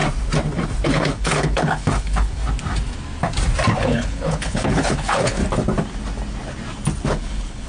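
Handling noise: fabric brushing against the microphone and irregular knocks and clatter as parts in a boat's engine compartment are moved, over a steady low rumble.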